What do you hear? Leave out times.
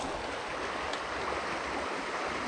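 Shallow river running over a stony bed: a steady rush of flowing water.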